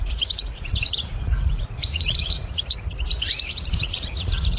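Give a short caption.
European goldfinch singing: a long, rapid, tinkling run of twitters and trills with only brief pauses, over occasional low thuds.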